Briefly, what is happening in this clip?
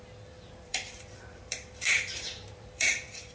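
Kitchen knife knocking against a plate as peeled orange segments are cut into small pieces: about eight short, sharp clicks at uneven intervals.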